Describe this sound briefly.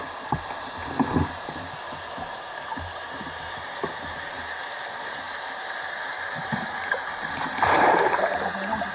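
Underwater ambience picked up by a diver's camera.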